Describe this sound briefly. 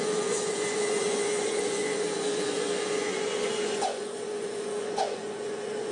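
Bandsaw running with a steady hum as its blade rips a board along the fence.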